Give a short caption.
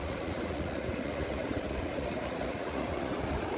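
Surf breaking and washing up a sandy beach, a steady rush of waves, with wind buffeting the microphone.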